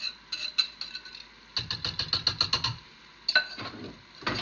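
Wire whisk clicking and knocking against a plastic mixing bowl as beaten eggs are worked out of it: scattered taps, then a quick rattling run of about ten strikes a second for about a second, and a louder clatter near the end.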